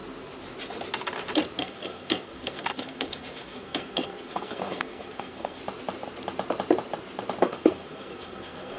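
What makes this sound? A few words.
paintbrush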